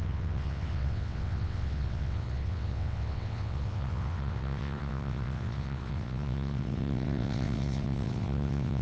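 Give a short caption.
Highway traffic: a loud, steady low drone of vehicle engines.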